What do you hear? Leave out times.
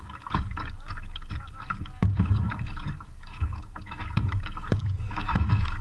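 Double-bladed kayak paddle strokes, the blades splashing into the water with many small sharp splashes and drips, over an uneven low rumble from the camera's microphone.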